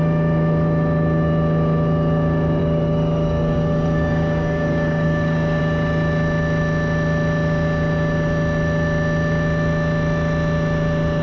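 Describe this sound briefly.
Hummingbird helicopter's engine and rotors heard from inside the cabin: a loud, steady low hum with several steady higher whines over it, holding even throughout.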